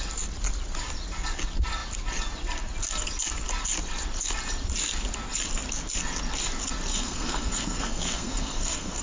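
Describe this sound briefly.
Close-up mukbang eating sounds: chewing and lip-smacking on chicken curry and rice eaten by hand, as many short, wet clicks that keep on through the stretch.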